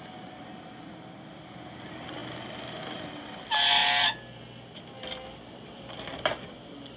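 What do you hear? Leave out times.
Skid steer engine running steadily and loading up as the tree puller grips and lifts a stump.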